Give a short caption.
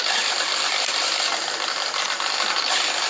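Small RC hobby servo, driven by a servo tester on automatic, panning a camera mount back and forth.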